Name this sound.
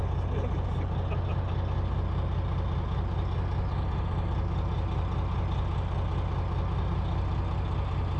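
boat engine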